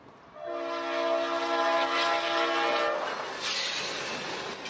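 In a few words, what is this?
train horn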